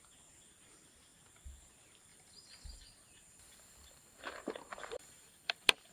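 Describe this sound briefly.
Scattered sharp clicks and short plastic-and-metal clatters as a plastic tackle box and a metal spoon lure are handled on a folding table.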